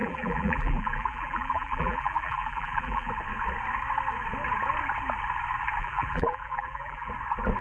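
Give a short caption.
Muffled underwater sound of swimming-pool water heard through a submerged waterproof camera housing: a steady low rumble and churning water.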